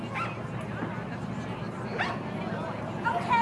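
A dog yipping and barking in short, high-pitched calls, several in a quick cluster near the end, over background voices.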